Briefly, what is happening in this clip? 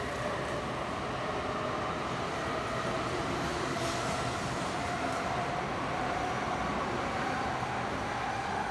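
N700S Shinkansen train pulling away and accelerating. Its traction motor whine rises slowly and steadily in pitch over a steady rumble of wheels and rushing air.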